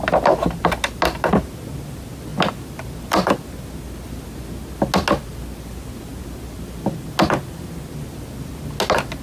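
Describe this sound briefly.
Sharp little plastic clicks from a hand working the light switch on a 1/18 scale model Ford Explorer police SUV, cycling its lights. A quick cluster of clicks comes first.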